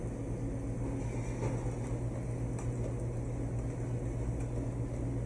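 Steady hum of a commercial kitchen's exhaust hood fan and gas range, with a few light clinks of a utensil stirring polenta in a saucepan.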